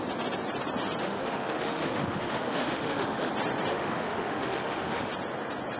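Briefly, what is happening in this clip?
Tropical-storm wind buffeting the microphone over the steady rush of heavy surf breaking on a rocky shore.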